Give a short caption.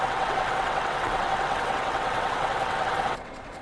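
A vehicle engine running steadily up close, with a steady whine through it.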